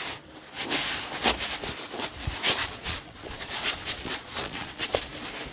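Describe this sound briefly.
Irregular rubbing and scraping, broken by many scattered clicks and knocks.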